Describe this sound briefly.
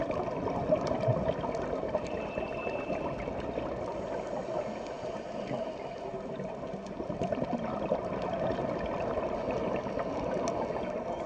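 Underwater sound heard by a dive camera inside its waterproof housing: a steady, muffled rush of water with scattered faint clicks.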